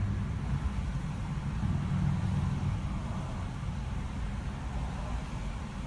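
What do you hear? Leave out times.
Car road and engine noise heard from inside the cabin while driving: a steady low rumble that rises and falls with the car's speed.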